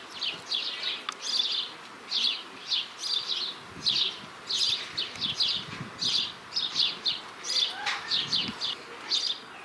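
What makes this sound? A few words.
house sparrow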